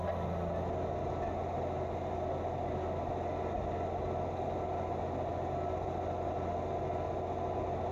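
Massey Ferguson 3115 tractor engine running steadily with a deep, even hum. It cuts off suddenly near the end.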